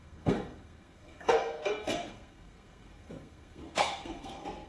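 Things being handled and set down on a small table while bags are unpacked: a handful of sharp knocks and clatters, the loudest about half a second, a second and a half and four seconds in.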